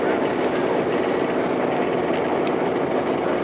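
Tour boat's engine running at a steady cruising speed, a continuous drone heard inside the wooden passenger cabin.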